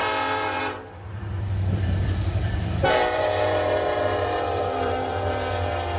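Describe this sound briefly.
BNSF diesel freight locomotive's air horn sounding three blasts as the train passes.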